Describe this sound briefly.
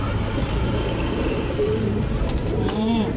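Many racing pigeons cooing continuously in a loft, a dense, wavering low murmur of calls. Scattered sharp clicks and knocks sound over it.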